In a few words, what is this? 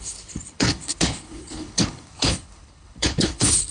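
taps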